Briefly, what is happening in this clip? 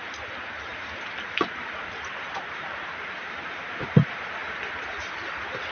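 Steady hiss of background noise while a phone is carried through dense forest undergrowth.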